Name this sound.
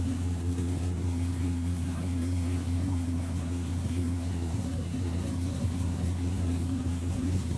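boat engine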